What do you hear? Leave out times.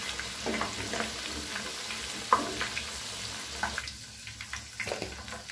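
Chicken pieces frying in hot oil in a nonstick pan, a steady sizzle with crackles, while they are scooped out with a perforated metal skimmer that clicks and scrapes against the pan now and then.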